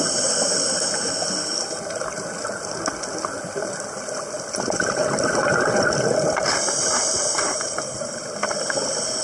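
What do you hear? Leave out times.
Scuba regulator breathing, recorded underwater through a camera housing.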